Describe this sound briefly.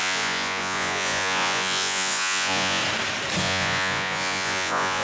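Ice hockey arena sound from the stands: a steady wash of rink noise, skates on ice and sticks on the puck, with a few knocks and some crowd voices.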